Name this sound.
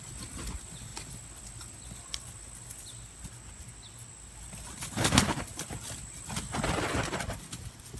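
turkey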